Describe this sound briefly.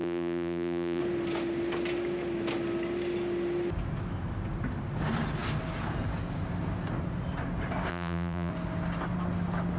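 Excavator's diesel engine running steadily while its arm tears into a wood-framed building.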